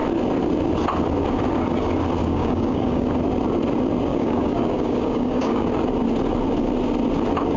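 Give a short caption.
Historic tram running along street track, heard from inside the driver's cab.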